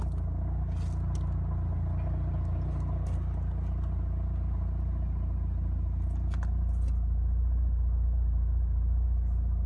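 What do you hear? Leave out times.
1994 Mazda RX-7's twin-turbo 13B rotary engine idling steadily, low and even, heard from inside the cabin. A few light clicks sound over it now and then.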